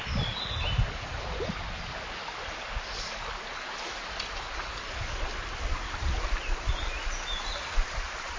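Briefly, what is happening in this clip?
River water running steadily, with low gusts of wind buffeting the microphone.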